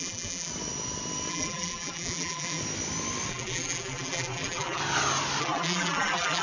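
Small electric RC toy helicopter's motor and rotor running with a steady high whine. Near the end it grows louder, with a sweeping whoosh.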